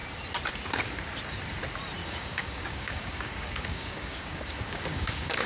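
Outdoor street ambience: a steady low rumble with a few sharp clicks, the first ones about half a second and a second in.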